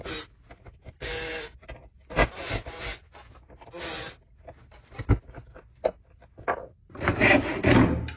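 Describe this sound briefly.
Plywood parts and wooden gears of a hand-built gear mechanism rubbing, scraping and knocking against each other as they are handled and a side plate is lifted off. The sounds come in irregular bursts with small clicks between them.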